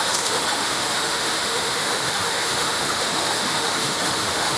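Small garden waterfall splashing down over rocks, a steady, even rush of falling water.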